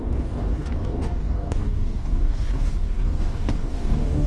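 Car driving on a gravel road, heard from inside the cabin: a steady low rumble of engine and tyres, with a couple of sharp clicks.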